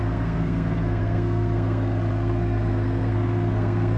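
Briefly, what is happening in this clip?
2016 Bobcat S450 skid steer loader's 49 hp Tier 4 diesel engine running steadily at working speed as the machine drives and works its bucket.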